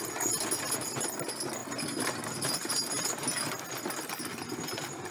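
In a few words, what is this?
horse hooves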